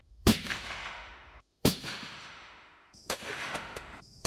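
Two rifle shots from a 7mm-08 Ruger American Gen 2 with a 20-inch barrel, about a second and a half apart, each followed by an echo that fades over a second or so. Two more sharp cracks follow in the last second and a half.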